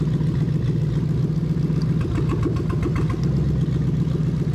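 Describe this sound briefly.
Toyota 1UZ-FE VVT-i V8 running steadily with no exhaust fitted, a loud, even engine note.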